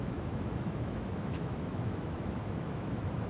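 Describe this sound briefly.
Mountain waterfall cascading through a rocky gorge.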